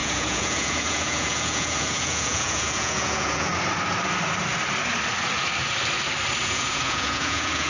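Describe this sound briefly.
Steady din of heavy machinery: diesel dump-truck and wheel-loader engines running together with a stone crusher and its conveyors, a continuous rumble with a faint steady whine over it.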